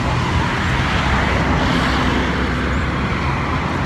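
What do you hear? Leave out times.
Highway traffic: a steady rush of passing cars and trucks.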